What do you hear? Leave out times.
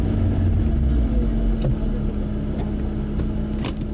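Car engine running while driving, heard from inside the cabin, its low note rising and falling with the throttle over a steady hum.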